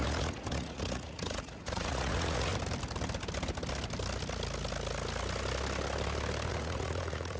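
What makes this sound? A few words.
aircraft engine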